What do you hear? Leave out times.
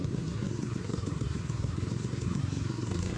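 300cc two-stroke dirt bike engine running on the throttle.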